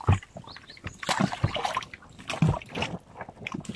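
Irregular splashing and sloshing in a shallow muddy pool, with scattered thuds of a hoe digging into wet earth; the loudest splash comes about two and a half seconds in.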